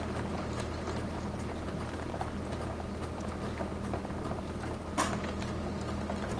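Rain during a night thunderstorm: scattered drops pattering and ticking irregularly over a steady low hum, with one sharper tick about four and a half seconds in.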